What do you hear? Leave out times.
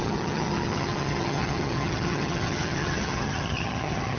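Go-kart engine heard from onboard, its pitch climbing as the kart accelerates and dropping off into each corner, over and over around the lap.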